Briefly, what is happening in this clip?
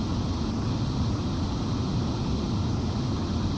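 Cooling fans of a broadcast transmitter's cabinets running: a steady, unchanging airy drone, heaviest in the low range.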